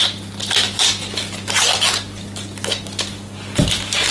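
Dry, papery red onion skin being pulled off by hand, crinkling and tearing in a series of short crackles. A soft knock about four seconds in as the peeled onion is set down on the wooden board.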